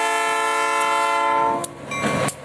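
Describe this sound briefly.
Diesel switcher locomotive's air horn sounding a series of blasts, long, long, short, long and long again, the pattern of a grade-crossing warning.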